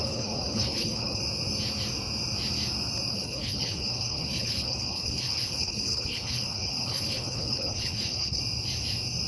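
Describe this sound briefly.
Steady low industrial rumble and hum from the Casting Solutions plant, blamed as a noise-ordinance violation.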